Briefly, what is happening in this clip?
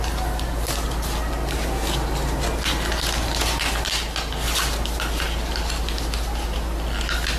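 A sheet of origami paper being folded by hand: scattered short crinkles and sharp crease sounds as fingers press and run along the folds, over a steady low hum.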